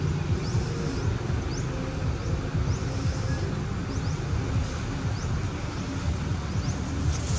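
Outdoor ambience: a steady low rumble with short, high, rising chirps every second or so, and a faint tick near the end.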